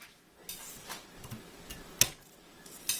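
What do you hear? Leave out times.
Chef's knife knocking on garlic cloves against a granite cutting board, cracking them so the skins come off. Sharp single knocks come scattered through.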